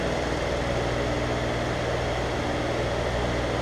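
Metal-turning lathe running at a steady speed, its motor and drive giving an even hum while it spins the Delrin bar stock in the chuck.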